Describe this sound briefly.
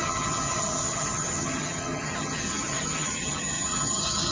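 Jet aircraft turbine whining over a steady rumble.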